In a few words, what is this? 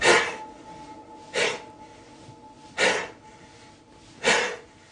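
breathing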